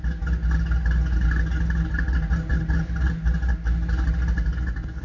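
A car engine running steadily, its sound mostly deep and low, dying away just before the end.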